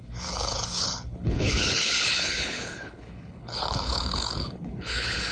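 A person imitating snoring, a run of breathy in-and-out snores, about four of them with short gaps between.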